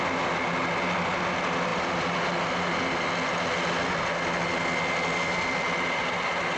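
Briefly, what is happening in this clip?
Airbus A400M's four Europrop TP400-D6 turboprop engines running at taxi power, a steady propeller drone with a deep hum and a high whine held throughout.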